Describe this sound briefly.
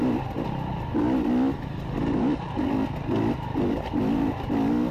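Dirt bike engine, close on the rider's own bike, revving up and down with the throttle.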